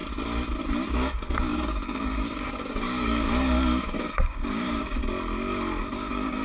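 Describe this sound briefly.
Dirt bike engine revving up and down, with clatter and knocks from the bike over rough ground.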